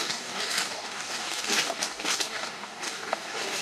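Dry fallen leaves crackling and rustling in quick, irregular clicks.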